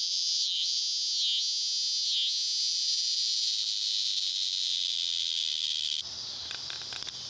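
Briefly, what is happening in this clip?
Cicadas singing loudly.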